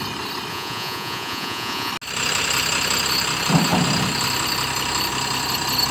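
A truck's diesel engine idling close by, a steady low drone. It breaks off for an instant about two seconds in, and a brief louder low sound stands out just before four seconds.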